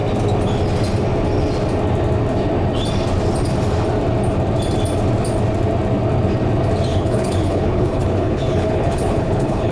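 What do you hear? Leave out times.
Scania K230UB double-decker bus heard from inside the upper deck while driving along: a steady drone from its engine and driveline under tyre and road noise, with scattered light clicks and rattles from the body.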